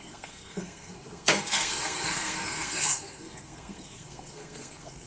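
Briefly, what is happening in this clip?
Red-hot end of a steel crowbar plunged into a bucket of quench water: a sharp start.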